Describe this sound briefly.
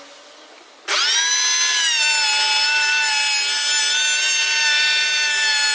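Inverted Einhell electric hand planer, used as a benchtop jointer, spinning down as it is switched off.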